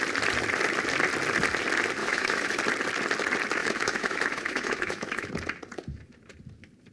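Audience applauding, a steady patter of many hands clapping that fades out about five and a half seconds in, leaving a few faint knocks.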